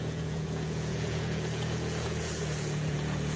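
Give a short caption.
Small Mercury outboard motor running steadily at high throttle, with water rushing past the hull and wind on the microphone.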